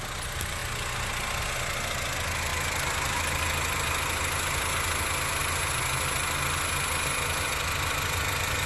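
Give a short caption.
A few clicks.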